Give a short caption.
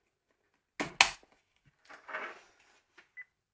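Handling of a Nokia 1610 mobile phone: a few light plastic clicks.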